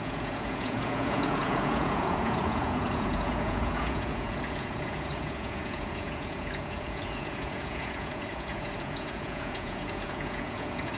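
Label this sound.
water pump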